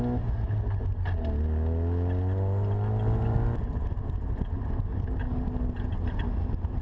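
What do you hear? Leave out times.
Engine of a Centaur 7, an open Lotus Seven-style sports car, pulling hard as the car accelerates.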